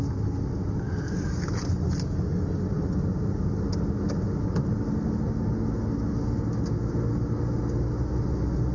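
Car interior noise while driving on a wet road: a steady engine and tyre hum, with a few light ticks.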